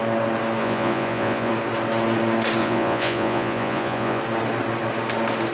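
A large vinyl decal sheet and its backing paper crackling a few times as they are handled and peeled, over a steady electrical hum.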